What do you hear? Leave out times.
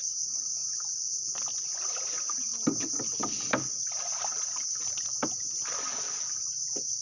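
Steady, high-pitched drone of insects in a mangrove swamp. It is broken now and then by short knocks and splashes of water as someone moves about in a small boat and climbs onto a fallen log.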